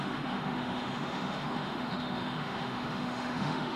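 Radio-controlled model airplane flying overhead, its motor a steady drone.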